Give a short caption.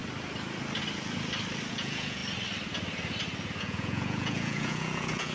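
Street traffic: motor vehicles running past.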